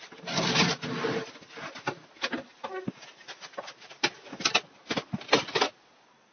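Irregular sharp clicks and knocks of hands working at a small bandsaw, with a scraping rustle near the start and a short squeak about two and a half seconds in. The knocking stops about five and a half seconds in.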